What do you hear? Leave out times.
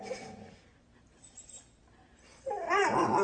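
A dog whining.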